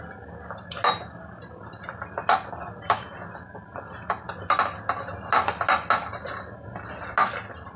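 A steel plate clinking against an open stainless-steel pressure cooker as chopped vegetables are tipped off it into the pot. About ten sharp, irregular clinks, with a quick cluster of them past the middle.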